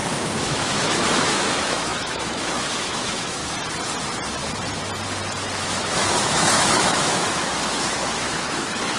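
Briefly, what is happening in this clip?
Ocean surf.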